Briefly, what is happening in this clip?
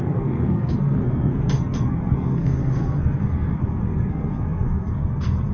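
Thunderstorm noise.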